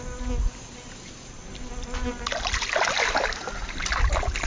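A hooked pacu thrashing and splashing at the river surface as it is reeled in toward the boat, a run of splashes in the second half. Before the splashing, a steady buzz.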